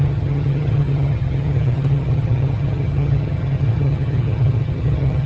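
Steady low rumble of background noise, unchanging and with no distinct events.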